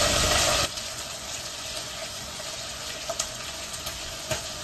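Chicken frying in a hot pan, sizzling loudly, then cut off abruptly about a second in. What follows is a faint steady kitchen background with a couple of light clinks of a fork against a porcelain plate.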